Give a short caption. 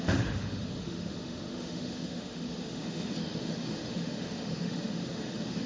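Hot riveting with a powered rivet squeezer setting a red-hot steel rivet between its dies, over a steady machine roar.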